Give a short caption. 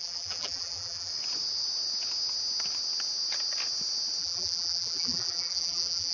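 Steady, high-pitched insect chorus that drones without a break, with scattered faint clicks over it.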